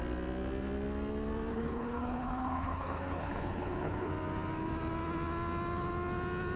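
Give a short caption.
Kawasaki Ninja 400 parallel-twin engine pulling hard.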